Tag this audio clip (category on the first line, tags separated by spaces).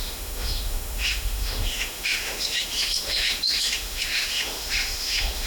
Soundscapes > Urban
Ambience April Gergueil H5 Outdoor Rural Spring Village Zoom